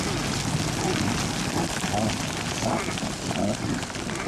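A reindeer herd on the run: a dense crackle of hooves and many small clicks, with a few faint short calls.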